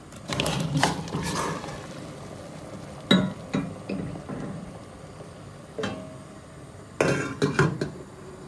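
Raw potato chunks tipped from a glass bowl splash and tumble into a stainless steel pot of water, the bowl knocking against the pot. A few sharp clinks follow, and near the end a pot lid is set on with a short clatter of clinks.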